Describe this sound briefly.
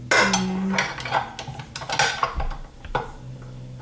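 Stainless steel bowl and beater of a KitchenAid Professional 550 HD bowl-lift stand mixer clanking and clicking as they are seated and locked into place.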